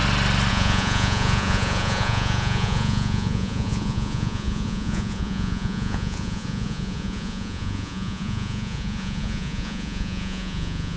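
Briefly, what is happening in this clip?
Small petrol engine of a garden motor hoe (rotary tiller) running steadily while tilling the soil.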